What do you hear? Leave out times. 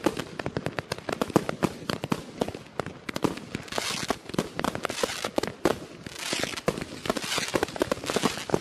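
Klasek C2003BP/C 'Best price' 200-shot, 30 mm fireworks cake firing shot after shot in quick, unbroken succession.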